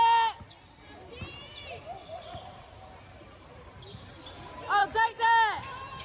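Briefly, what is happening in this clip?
Basketball game on a hardwood gym floor: sneakers squeaking in short, high chirps, several in quick runs, and a ball bouncing.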